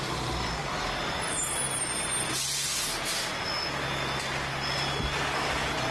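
Heavy truck engine running steadily, most likely fire apparatus, with a brief burst of air hiss near the middle.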